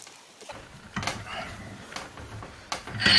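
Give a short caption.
Hacksaw blade sawing back and forth in quick regular strokes along a line in thin sheet steel held in a vise, grooving the fold line so the metal will fold flat.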